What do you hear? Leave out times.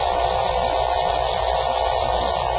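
Steady hum with hiss, unchanging in level and pitch throughout.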